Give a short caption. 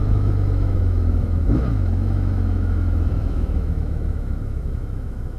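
BMW F800GS motorcycle's parallel-twin engine running as the bike rides mountain bends, heard from on board with road and wind noise.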